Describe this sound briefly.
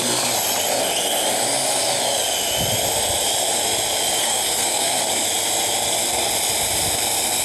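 Parrot AR Drone quadcopter's four electric motors and propellers whining steadily as it lifts off and hovers low.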